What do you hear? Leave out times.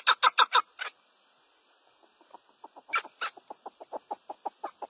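Chukar partridge giving its rally call.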